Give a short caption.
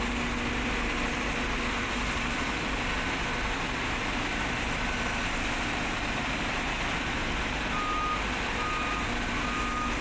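Diesel dump truck engines running with a steady drone while a reversing alarm beeps at an even pace.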